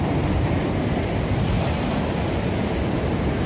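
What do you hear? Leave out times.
Ocean surf washing and breaking against shoreline rocks, a steady rushing noise.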